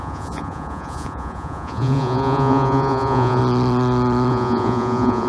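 Cat growling with a toy mouse in its mouth: one low, steady, drawn-out growl that sets in about one and a half seconds in and keeps going.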